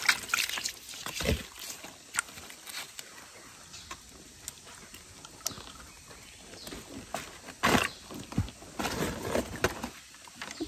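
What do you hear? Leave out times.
Irregular rustling of dry leaf litter and light clicks of thin bamboo sticks being handled.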